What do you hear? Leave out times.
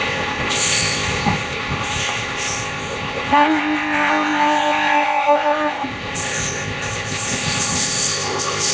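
MEMU passenger train sounding long horn blasts as it comes up and passes close by.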